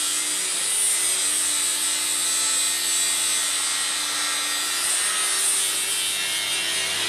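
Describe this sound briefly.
Angle grinder dressing down welds on a narrowboat's steel handrail, throwing sparks. The motor whines without a break, its pitch dipping and recovering as the disc bites into the steel and eases off.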